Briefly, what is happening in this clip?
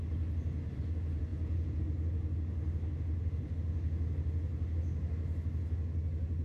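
Passenger train running at speed, heard from inside a carriage: a steady low rumble of wheels on the rails.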